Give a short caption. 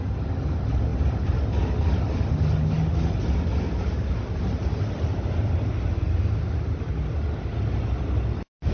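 Double-stack intermodal freight train's loaded well cars rolling past close by: a steady, heavy rumble of steel wheels on the rails.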